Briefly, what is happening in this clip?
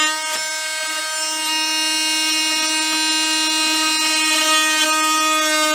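A few light knocks and handling sounds.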